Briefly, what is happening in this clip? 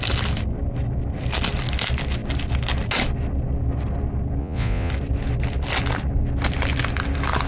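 A 1992-93 NBA Hoops Series 1 trading-card pack being torn open by hand: irregular crinkling and tearing of the wrapper.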